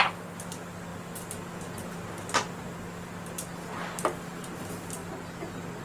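A few light clicks and knocks of kitchen utensils over a steady low hum and hiss: the sharpest just after the start, others about two and three and a half seconds in. Near the end a wooden spatula goes into the stainless steel pot of lentils with a light tap.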